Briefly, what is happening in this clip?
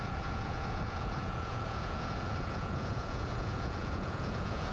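Yamaha Ténéré motorbike riding at speed: steady wind and road noise with the engine running beneath it. The tone shifts a few times along the way.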